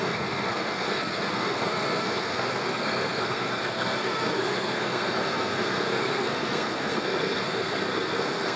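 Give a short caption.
B-17 bomber's Wright R-1820 Cyclone radial engines running steadily at idle on the ground during engine start-up.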